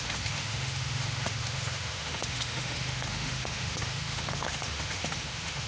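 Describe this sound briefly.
Steady rain falling, an even hiss with scattered sharp drop clicks.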